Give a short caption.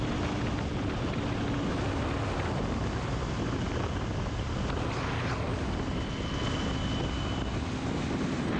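Kawasaki Ninja 250 parallel-twin engine running at highway speed under heavy wind noise on the microphone.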